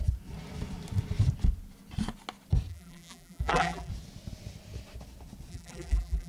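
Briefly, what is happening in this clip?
Hands handling a 2015 Leaf Trinity Baseball card box: the cardboard box is opened and a cased card lifted out of its foam insert, with scattered soft knocks, thuds and rubs.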